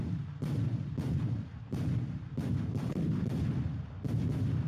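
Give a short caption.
Daylight fireworks bursting overhead.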